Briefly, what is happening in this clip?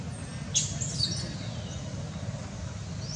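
Outdoor ambience: birds chirping with short high calls and a few downward-sliding whistles over a steady low rumble.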